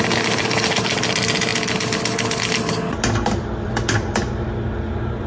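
A metal spoon stirring milk in a saucepan, clicking and scraping rapidly against the pot, stopping suddenly a little past halfway. After that come only a few scattered light clicks.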